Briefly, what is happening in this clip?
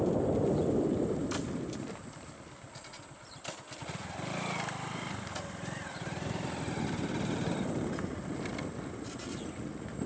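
Motorcycle running at road speed with steady, loud noise over the microphone.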